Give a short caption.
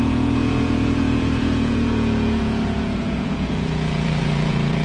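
ATV engine revving in long pulls while the quad is stuck deep in mud.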